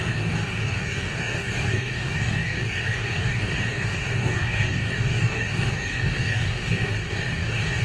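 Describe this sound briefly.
Motorcycle cruising at a steady speed: a constant engine drone under wind and road noise, with no change in pitch or level.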